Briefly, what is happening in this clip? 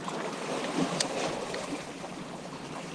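Steady wash of sea water against breakwater rocks, with a few faint clicks and taps scattered through it.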